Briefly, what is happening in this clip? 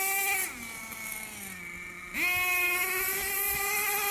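Axial .32 nitro two-stroke engine in an RC monster truck revving hard in repeated bursts, its pitch climbing and falling back, dropping to a lower idle between runs.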